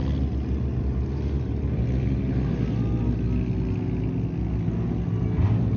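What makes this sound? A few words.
race car engine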